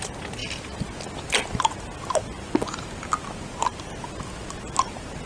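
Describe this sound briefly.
Close-up mouth sounds of eating a chocolate umbrella on its plastic stick: irregular wet clicks, smacks and sucking at the lips.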